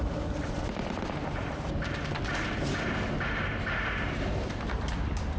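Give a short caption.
Bursts of automatic gunfire.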